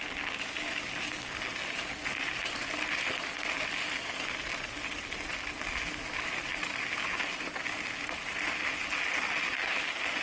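Bicycle tyres rolling over a loose gravel road: a steady crackling hiss with many small clicks as the bike jolts over the stones.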